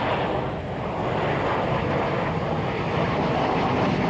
Waterfront Park, Beach at night, The sound of aircraft flying
Zoom H2n MS + XY
Taitung County, Taiwan